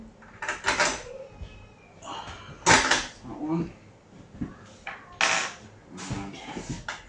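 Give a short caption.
Plastic clicks and knocks from the vacuum's folding handle and cable clips being handled and fitted, about ten sharp clicks spaced irregularly.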